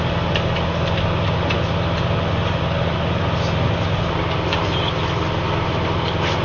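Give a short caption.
Computer keyboard keys tapped in scattered, irregular clicks over a steady low hum.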